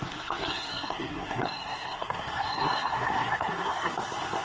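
Underwater sound picked up by a diver's camera: a steady watery hiss with scattered sharp clicks and crackles.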